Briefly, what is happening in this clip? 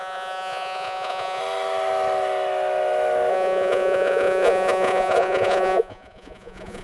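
A steam locomotive whistle blows a chord.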